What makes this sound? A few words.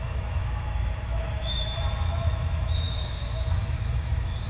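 shoe squeak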